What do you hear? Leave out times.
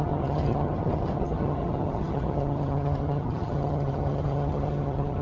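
Diesel engine of a 1998 MAN NG 312 articulated city bus, running steadily as the bus drives, heard on board with a deep rumble and a steady hum.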